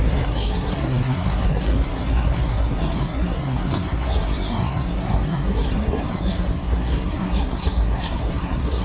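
Small birds chirping, a run of short, high, falling chirps at about two a second, over a steady low rumble of outdoor background noise.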